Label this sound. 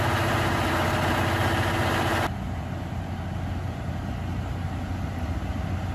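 diesel railcar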